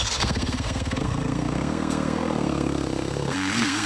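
Four-stroke 450cc motocross bike engine revving as the bike is ridden, its pitch rising and falling with the throttle. The pitch drops sharply about three and a half seconds in, then holds steady.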